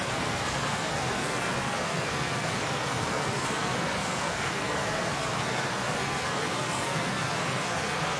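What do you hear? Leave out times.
Steady loud rushing noise, like fast-flowing water.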